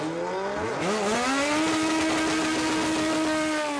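Drag-racing cars, a Honda Civic hatchback and a VW Beetle, launching from the start line. The engine note rises sharply about a second in and then holds a high, steady pitch at full throttle.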